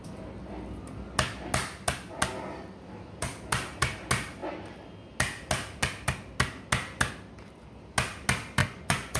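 Metal meat tenderizer mallet pounding raw chicken breasts flat on a cutting board: sharp strikes in quick runs of three to six, about three a second, with short pauses between runs.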